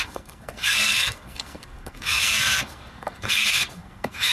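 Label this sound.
cordless drill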